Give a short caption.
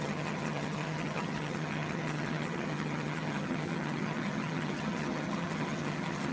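Web offset newspaper printing press running at production speed: a dense, steady mechanical clatter and hum from the units and folder.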